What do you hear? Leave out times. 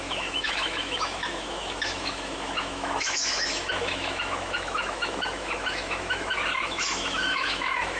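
Wild songbirds singing and calling, several overlapping: a steady run of short chirps, whistles and quick trills.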